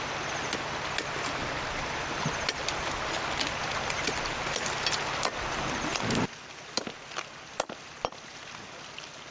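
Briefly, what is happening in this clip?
Dogs crunching and gnawing cooked chicken bones.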